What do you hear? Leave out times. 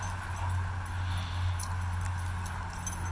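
Dogs wrestling on wood chips: light jingling and clicking of collar tags and scuffling of paws, over a steady low rumble.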